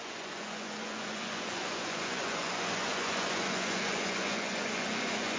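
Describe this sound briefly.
Diesel locomotive of a container freight train approaching, its engine running with a steady hum under a broad, even noise.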